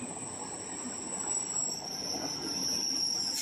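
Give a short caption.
Howrah–Katwa EMU local train passing at speed.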